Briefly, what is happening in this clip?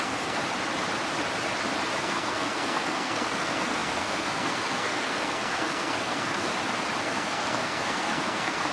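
Small cascade of a rocky creek pouring over boulders: a steady rush of falling water.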